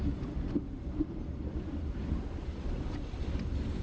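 Locomotive-hauled passenger train running along the line, heard from a coach window: a steady rumble of wheels on the rails, with two short knocks about a second in.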